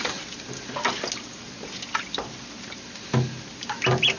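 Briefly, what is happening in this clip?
Ducklings paddling and moving about in shallow water in a plastic tub: scattered small splashes and drips.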